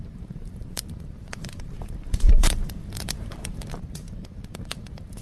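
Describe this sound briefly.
Scattered light clicks and taps at irregular intervals.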